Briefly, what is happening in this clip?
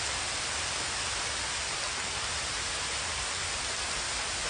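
Steady, unbroken hiss of even noise like heavy rain, the same from start to finish.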